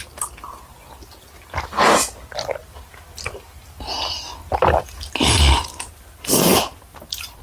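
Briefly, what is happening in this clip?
Close-miked chewing and mouth sounds of people eating chicken biryani with their fingers, with several short, louder mouth noises in between.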